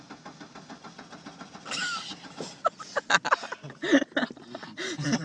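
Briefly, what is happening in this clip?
Ford Ranger pickup driving, heard from inside the cab as a steady engine and road rumble.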